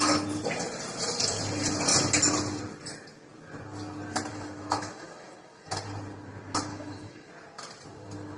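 A knife and a steel plate clinking as brinjal is cut over a plate of chopped vegetables: a loud clatter just after the start, a cluster of clinks around one and a half seconds in, then single clicks about once a second.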